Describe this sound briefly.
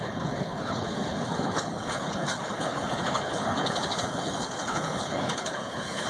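Freight train cars rolling past at close range: a steady rumble of steel wheels on the rails with scattered clanks and knocks.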